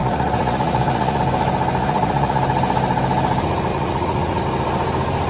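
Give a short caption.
Vertical hydraulic clothing baler's electric motor and hydraulic pump running with a steady hum.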